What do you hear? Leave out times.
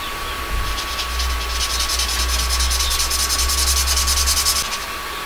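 Coloured pencil shading on drawing paper: quick scratchy back-and-forth strokes in stretches.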